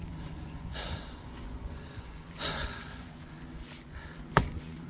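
A tired man's breathing, with a long breath about a second in and another near the middle, over a steady low rumble. Two sharp clicks near the end are the loudest sounds.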